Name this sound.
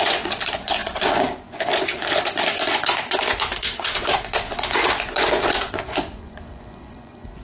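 sticker label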